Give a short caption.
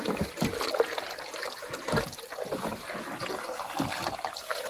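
Water trickling and splashing in small irregular spills, with light knocks, as fish are rinsed by hand.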